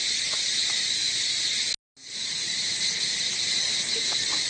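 Steady, high-pitched insect chorus droning without a break, except for a brief total dropout about two seconds in. A few faint, short calls sound beneath it.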